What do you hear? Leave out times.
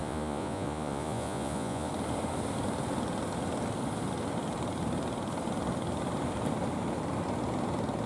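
Steady rumble of wind and surf mixed with the engines of motorised outrigger fishing boats running out through rough sea.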